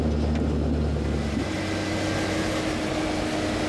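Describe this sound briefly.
Heavy farm machinery running.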